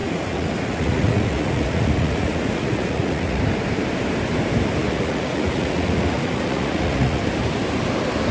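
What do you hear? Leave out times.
Steady rushing roar of a fast river in flood pouring over rapids, with wind buffeting the microphone.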